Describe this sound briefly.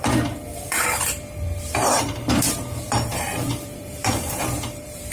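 Steel spatula scraping and clinking against a blackened kadai and a steel plate as fried onions and garlic are scooped out of the pan. The knocks come irregularly, some sharp and loud.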